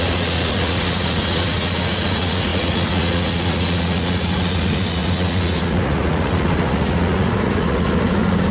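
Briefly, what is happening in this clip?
CSX freight train's diesel locomotives approaching and passing close by: a steady engine drone that grows louder as the lead units go past.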